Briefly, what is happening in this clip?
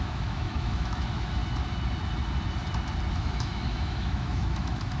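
Steady low background rumble with a few faint clicks.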